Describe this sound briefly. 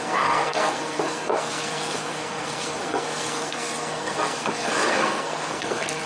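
Hands mixing and kneading semolina-and-flour dough in a glass baking dish: soft squishing and rubbing, with a few light knocks against the glass.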